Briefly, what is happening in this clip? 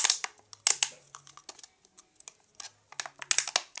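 Thin plastic water bottle crackling and crinkling as a knife saws through it, in bursts of sharp crackles with a few short pauses.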